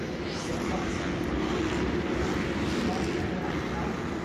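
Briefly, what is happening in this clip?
Supercross dirt bikes running laps of the track inside an enclosed stadium, several engines blending into a loud, steady drone, with voices from the crowd over it.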